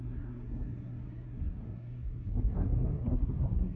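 Distant propeller aircraft's engine droning steadily overhead while it flies a smoke display, with wind buffeting the microphone, heavier about two and a half seconds in.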